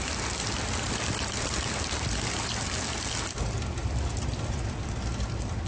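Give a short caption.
Steady rain falling and splashing on surfaces.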